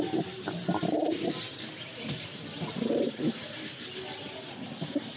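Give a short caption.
Many domestic pigeons cooing, their low coos overlapping in repeated bouts.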